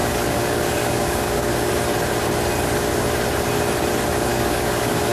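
Steady machine-like hum with an even hiss underneath, unchanging throughout, with no distinct knocks or clicks.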